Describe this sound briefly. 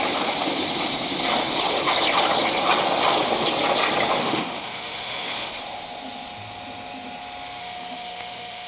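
CNC plasma cutter's torch hissing with air flow.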